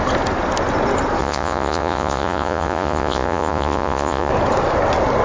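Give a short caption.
Outdoor ambience: a steady low rush of noise with scattered short, high ticks and chirps over it.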